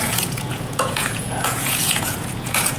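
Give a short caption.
Wet semolina, beaten rice and curd mixed by hand in a stainless steel bowl: soft squelching of the soaked mixture with irregular sharp clicks and scrapes against the steel.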